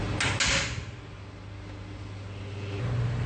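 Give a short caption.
A gas stove's knob is turned.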